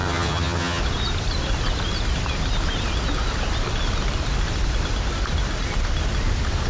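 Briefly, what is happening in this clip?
Riverbank ambience: a steady low rumble of wind on the microphone.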